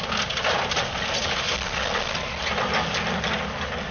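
Hitachi excavator dumping and crushing demolition debris into a steel dumpster: wood cracking and splintering with irregular clattering impacts, heaviest about half a second in and again near the end, over the machine's diesel engine running.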